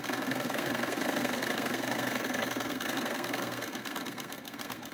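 Sewing machine stitching a skirt dart at a fast, steady rate, the needle strokes coming in a rapid even chatter, then easing off and stopping near the end.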